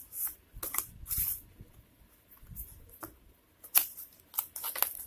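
Cardboard packaging being handled: a printed sleeve slid off an inner cardboard box and the box's flaps opened, giving irregular rustles, scrapes and light clicks with a few dull knocks.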